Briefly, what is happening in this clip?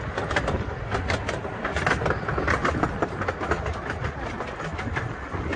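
15-inch gauge miniature railway coach rolling along the track: a steady low rumble with many quick, irregular clicks and rattles from the wheels on the rails.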